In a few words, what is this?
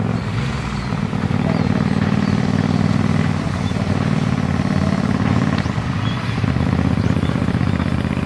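motorcycle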